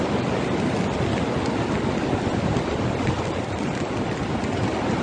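Muddy floodwater rushing down a swollen river in a steady, unbroken roar of water.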